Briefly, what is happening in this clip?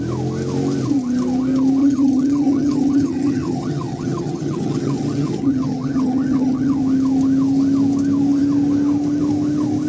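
Police car siren on a fast-cycling yelp during a high-speed pursuit, over road and wind noise.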